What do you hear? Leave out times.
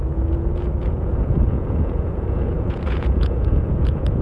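Steady low wind rumble buffeting the microphone and rolling tyre noise during a ride along a trail.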